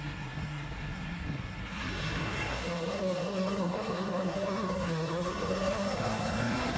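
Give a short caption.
FPV quadcopter's brushless motors and propellers.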